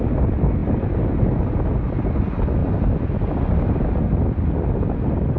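Steady rush of wind on the microphone, mixed with the road and engine noise of a moving car, heard from inside it.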